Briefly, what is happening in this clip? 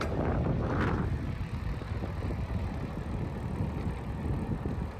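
Wind rushing over the microphone of a phone carried on a moving bicycle: a loud, steady low noise with a few short clicks or knocks.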